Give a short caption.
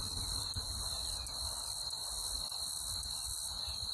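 Outdoor field ambience: a steady high-pitched insect trill with repeated short ticks and chirps, over a low, uneven rumble of wind on the microphone.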